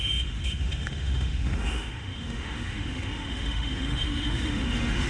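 Engines of a pack of motorcycles, among them the Honda CB600F Hornet being ridden, running through city traffic, with heavy wind rumble on the bike-mounted camera's microphone. A wavering pitch joins in about halfway through.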